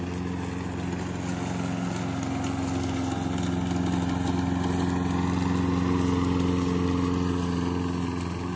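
Walk-behind gasoline lawn mower running steadily as it is pushed across the grass, cutting. The engine gets a little louder around the middle and eases off near the end.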